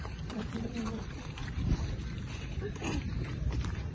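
Steady low rumble with faint, high-pitched voices of children in the background.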